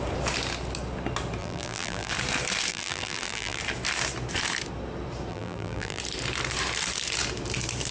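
A flour bag crinkling and rustling as flour is tipped out of it into a bread machine pan. It comes in spells of rustling, with a short pause about halfway through.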